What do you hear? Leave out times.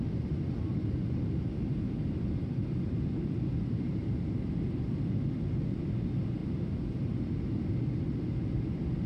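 Steady cabin noise of a jet airliner descending on approach: an even, deep rumble of the engines and rushing air, heard from inside the cabin.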